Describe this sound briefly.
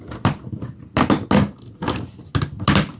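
Plastic screen bezel of an HP Pavilion laptop being pried off by hand: a run of irregular sharp snaps and clicks as its plastic retaining tabs pop loose.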